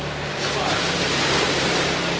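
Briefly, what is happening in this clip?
Street ambience.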